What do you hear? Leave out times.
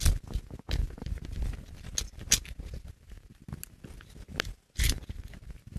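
A shovel digging into a compost heap of soil and dry crop residue around a taro plant: irregular scraping and crunching, with sharp crackles and dull thuds as the blade is driven in and levered.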